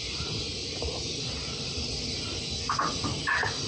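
Steady high-pitched hiss of a tropical forest insect chorus, with a few brief sounds about three seconds in.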